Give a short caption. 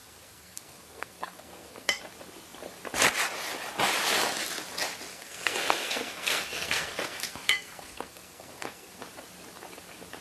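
A person eating soy-braised salmon head from a bowl.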